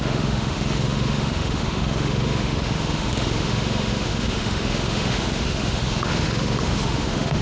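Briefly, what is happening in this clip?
Tennis ball struck by rackets during a rally.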